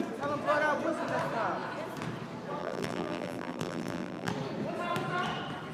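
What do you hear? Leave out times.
Basketball game in a gym: a basketball bouncing on the hardwood court, with short high sneaker squeaks and indistinct shouting and chatter from players and onlookers, all echoing in the large hall.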